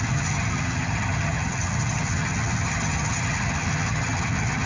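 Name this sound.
combine harvester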